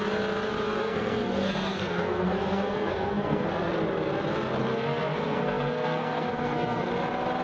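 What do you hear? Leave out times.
Several four-cylinder Super Stock dirt-track race cars lapping an oval, their engines overlapping and rising and falling in pitch as they power through the turns and down the straights.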